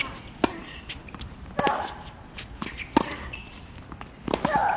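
Tennis rally on a hard court: sharp pops of the ball struck by rackets and bouncing on the court, several shots about a second or so apart.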